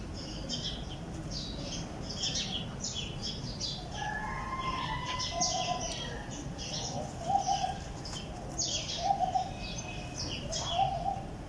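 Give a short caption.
Small birds chirping in quick high bursts throughout.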